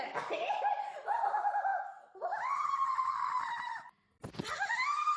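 A girl shrieking in long, high-pitched squeals, three in a row. The second rises and holds. The last follows a knock and is drawn out high and steady.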